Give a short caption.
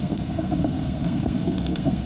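Steady low rumble of a gas flat-top griddle's burners, with faint scattered crackles of sauced brisket and rolls sizzling on the hot plate.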